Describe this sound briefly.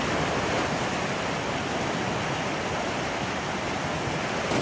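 Water rushing over waterfall rapids, a steady rushing noise.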